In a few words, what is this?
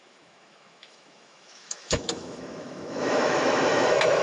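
boiling pot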